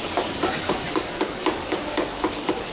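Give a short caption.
Large knife chopping grilled kokoreç on a wooden cutting board.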